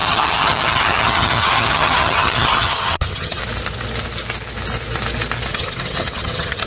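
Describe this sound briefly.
Marinated chicken pieces sizzling steadily as they sear in hot oil in a pan.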